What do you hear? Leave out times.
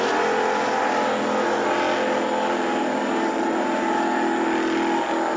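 Racing boat's engine running loud and steady, its pitch holding nearly level throughout.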